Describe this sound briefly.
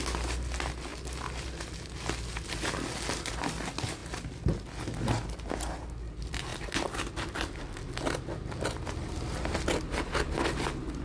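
A parcel being unboxed by hand: packaging crinkling and tearing, with many small clicks and knocks from handling.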